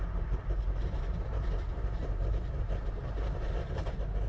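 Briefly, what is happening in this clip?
Steady wind rush and low rumble on an action camera's microphone while cycling at speed, with tyre and road noise mixed in.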